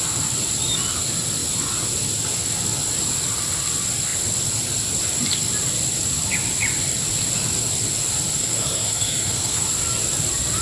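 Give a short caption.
Rural outdoor ambience: a steady high-pitched drone of insects, with scattered short bird chirps.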